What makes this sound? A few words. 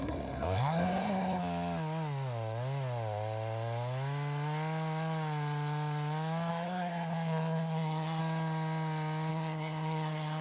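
chainsaw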